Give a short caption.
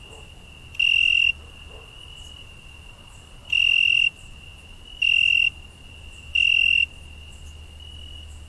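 Crickets chirping.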